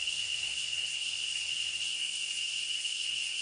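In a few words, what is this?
insects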